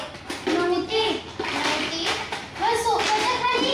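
Children's high voices talking and calling, over short clacks and clatter of plastic toys being rummaged in a plastic basket.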